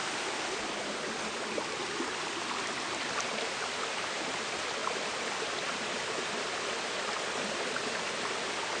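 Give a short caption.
Waterfall rushing steadily: an even roar of falling water that does not change.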